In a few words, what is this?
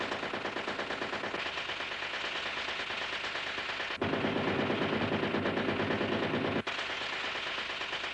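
gunfire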